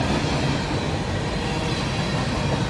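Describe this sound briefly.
Empty centerbeam flatcars of a freight train rolling past, steel wheels running over the rails with a loud rumble that swells and dips.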